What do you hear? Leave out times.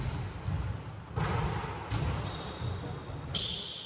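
Volleyballs being struck and bouncing on a wooden sports-hall floor: sharp slaps that echo round the hall.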